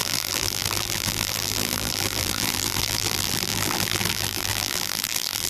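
Hot oil sizzling and crackling steadily as potato samosa rolls deep-fry, with a metal skimmer and slotted spoon stirring through the oil to lift the fried rolls out.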